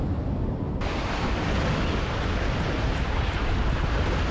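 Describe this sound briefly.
Sea surf washing against the rocks with wind buffeting the microphone, a steady noise heavy in the lows.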